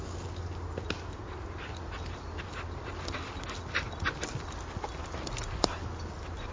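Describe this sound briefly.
Dry twigs and thin dead branches cracking, snapping and rustling as a bundle of brushwood is gathered and handled by hand.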